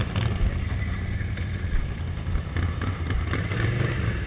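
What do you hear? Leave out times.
Quad bike (ATV) engines running at low revs, a steady low hum.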